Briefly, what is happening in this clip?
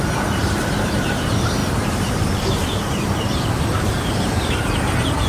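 Outdoor ambience: birds chirping again and again over a steady low hum.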